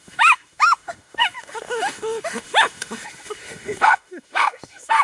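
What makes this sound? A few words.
dog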